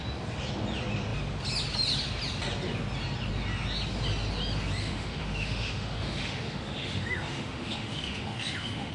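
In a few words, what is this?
birds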